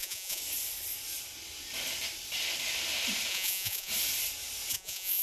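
Dental suction and air-water spray hissing at an open tooth, in uneven surges, with a sharp, loud burst of spray near the end.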